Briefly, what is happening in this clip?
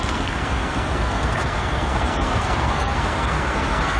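Steady low outdoor rumble with no voices.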